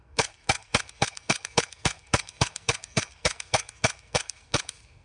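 KWA H&K USP gas blowback airsoft pistol, tapped to HPA at 120 PSI, firing semi-auto in rapid succession: about sixteen sharp pops, three to four a second, starting about half a second in.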